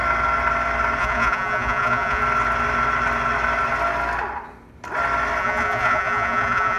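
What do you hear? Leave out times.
Electric lever-arm citrus juicer's motor spinning its reamer under a pressed citrus half.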